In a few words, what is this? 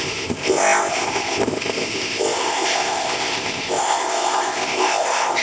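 freight train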